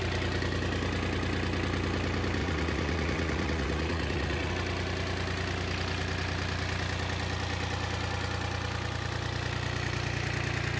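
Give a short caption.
ISEKI 155 compact tractor's three-cylinder diesel engine idling steadily.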